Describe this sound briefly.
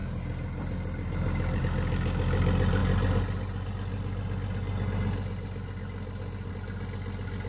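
A vehicle engine running.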